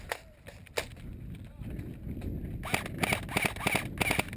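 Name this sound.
airsoft rifle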